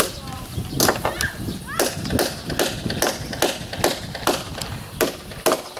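A steel hammer driving nails into a wooden log crossbeam: a steady run of sharp blows, about two to three a second.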